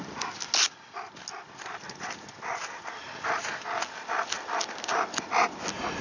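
A dog panting close to the microphone, a quick run of short breaths at about three a second, with a sharp click about a second in.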